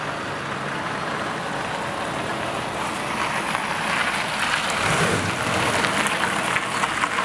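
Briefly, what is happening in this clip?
Straight-piped Scania 144L 460 V8 diesel truck engine driving past under power.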